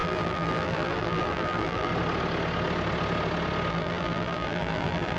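Massey Ferguson 5445 tractor's diesel engine running steadily under a loud, even hiss, with a thin high whine over the engine note; it cuts off suddenly near the end.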